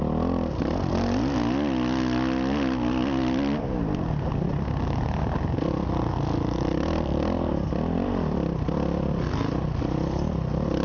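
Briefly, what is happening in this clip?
Four-stroke dirt bike engine at race pace, its pitch rising and falling over and over as the rider works the throttle and gears.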